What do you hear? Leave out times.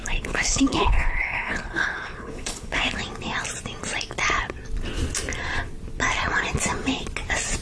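A woman whispering close to the microphone, with small clicks throughout.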